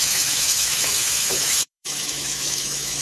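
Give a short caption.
Onions, tomatoes and shredded chicken sizzling in hot oil in a frying pan, with a wooden spoon now and then scraping and stirring against the pan.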